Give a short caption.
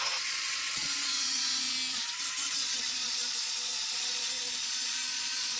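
A handheld power tool starts up with a rising whine that settles to a steady pitch.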